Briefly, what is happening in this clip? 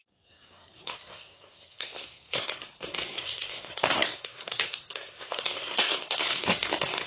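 Plastic packaging being torn and crinkled as an iPhone 11 box is opened.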